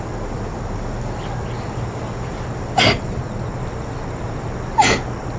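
A girl crying: two short, sharp sobbing gasps about two seconds apart.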